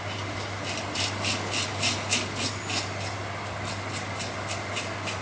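Feather Artist Club SS shavette with a Feather Super Professional blade cutting stubble on the upper lip: a faint run of short, crisp scrapes, about four a second, starting about a second in, then after a brief pause a few more strokes.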